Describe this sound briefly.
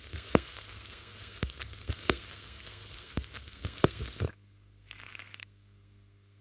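Record player with the stylus riding a spinning vinyl record: surface crackle and irregular pops over a steady low hum.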